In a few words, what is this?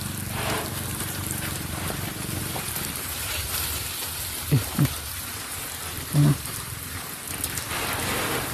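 water spray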